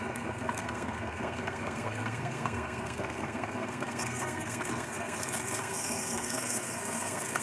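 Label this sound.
meat grinder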